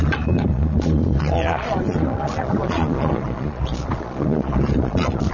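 Wind buffeting the microphone on a small boat at sea, a gusty low rumble with water washing against the hull. A few sharp knocks sound through it.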